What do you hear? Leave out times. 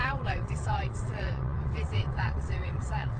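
Steady low road and engine rumble inside a moving car's cabin, with people talking over it.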